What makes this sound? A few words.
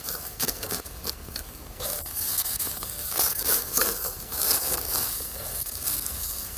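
dry grass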